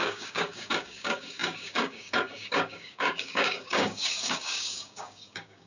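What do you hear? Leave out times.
Scissors cutting through a paper sewing pattern in runs of quick, closely spaced snips, with short pauses between the runs.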